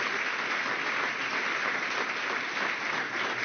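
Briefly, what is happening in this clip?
Audience applauding, a dense, steady clapping from a full hall.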